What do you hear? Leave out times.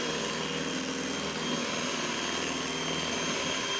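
Electric kitchen appliance motor running steadily with an even, high whine.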